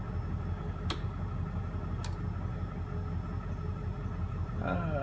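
Steady low hum of powered shop machinery with a faint, steady high whine, broken by a couple of sharp clicks from a computer keyboard being typed on.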